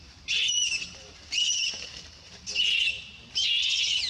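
An animal's high-pitched call, repeated four times about once a second, each call about half a second long.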